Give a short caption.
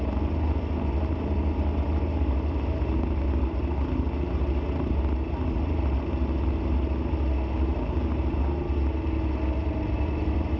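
Dune buggy engine running very loud and steady while driving over sand, its pitch rising and dipping slightly a couple of times with the throttle.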